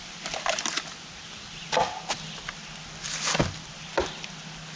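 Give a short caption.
Split firewood being stacked onto a woodpile.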